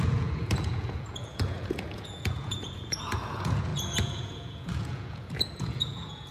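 Basketball being dribbled and bounced on a hardwood gym floor, a string of sharp thuds, with several short, high sneaker squeaks from players cutting on the court.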